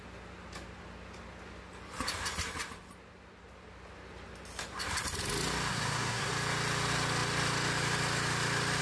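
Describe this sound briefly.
Small gas engine being started.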